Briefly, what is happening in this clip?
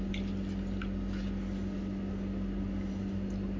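Silicone spatula stirring a thin yogurt marinade in a glass bowl: soft liquid squishing with a few light taps against the glass, over a steady low hum.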